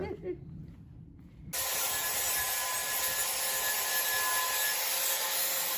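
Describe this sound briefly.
Angle grinder running with its disc against a freshly cast metal frying pan, grinding the surface smooth.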